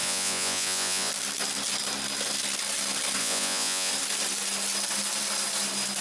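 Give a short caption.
Sanitaire upright vacuum cleaner running steadily: a constant motor hum with a thin high whine.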